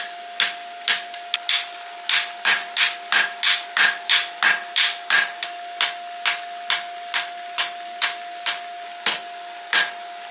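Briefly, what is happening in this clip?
Hand hammer striking red-hot steel bar stock on an anvil, forging a draft horseshoe.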